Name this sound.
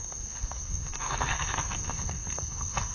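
fish handling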